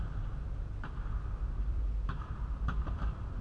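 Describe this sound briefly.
A basketball on an indoor gym court.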